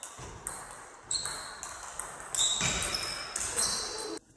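Table tennis rally: the ball clicks in quick succession off bats and table, each hit leaving a short high ping that rings in the hall, with a few heavier thuds mixed in. The sound drops away abruptly near the end.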